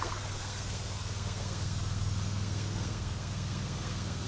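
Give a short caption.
Shallow, clear stream running steadily over a rocky riffle.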